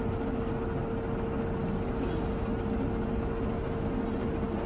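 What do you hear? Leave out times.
Mitsubishi manual lathe running under power while single-point threading an 8 mm pitch thread along a long steel shaft held in a follower steady rest: the steady whine of the machine over the noise of the cut.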